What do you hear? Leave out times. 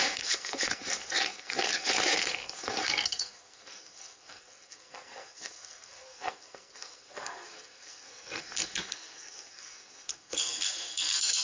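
Clicks and clinks of a small metal diecast car being handled and set down on a wooden desk.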